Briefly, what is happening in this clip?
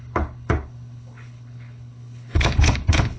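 Knuckles knocking on a wooden panelled door in bursts: a quick flurry.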